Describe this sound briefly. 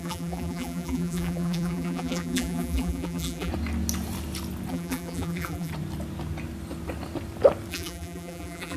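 Close-miked eating: chewing, with scattered clinks and scrapes of a metal spoon against a plate, over a steady low hum.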